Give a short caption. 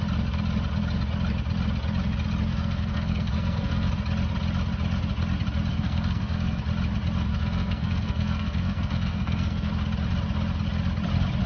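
Mercruiser 5.0 V8 sterndrive engine of a Crownline bowrider running steadily through its thru-hull exhaust, heard with the engine hatch open.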